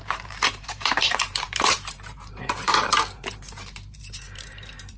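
Clear plastic blister packaging crackling and snapping as a brass padlock and its keys are pulled out of it by hand, in a quick run of clicks and crackles that is loudest about one to two seconds in.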